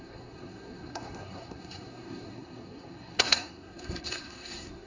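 Ceramic lid knocking and clinking against a Dutch oven as it is handled, with two sharp clinks about three and a half seconds in, a brief rustle, and a low knock and another clink near the end, over a steady low hum.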